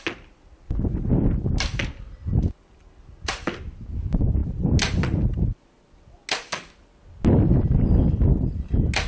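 A series of compound bow shots, about five in all. Each is a sharp snap of the released string, followed a split second later by the arrow striking the target. Loud stretches of low rushing noise fill the gaps between shots.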